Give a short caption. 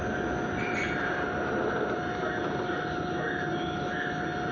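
Subway car running at steady speed: a constant rumble of wheels on rail with a steady high whine held throughout.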